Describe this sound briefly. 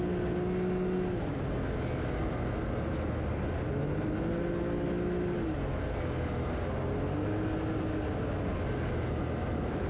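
A motor vehicle's engine running under a steady noise bed.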